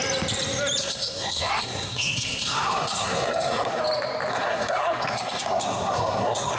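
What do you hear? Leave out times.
Live court sound from a basketball game: the ball bouncing on a hardwood floor and players calling out in a large, echoing arena.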